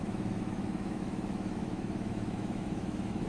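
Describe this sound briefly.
Steady, loud hum of running machinery, a constant low drone that does not change.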